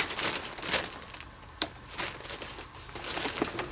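Clear plastic zip-top bag crinkling as it is handled and opened, loudest in the first second, then quieter rustling with one sharp click just under two seconds in.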